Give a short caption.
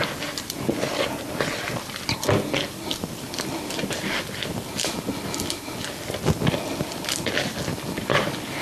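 Bare hands kneading and pressing a soft cream cheese, shredded cheddar and bacon mixture into a cheese ball in a plastic mixing bowl: faint, irregular squishing with scattered small clicks and taps.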